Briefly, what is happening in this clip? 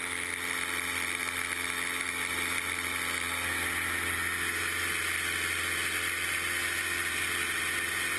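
Paramotor engine and propeller running steadily at cruise power in flight, a constant engine drone.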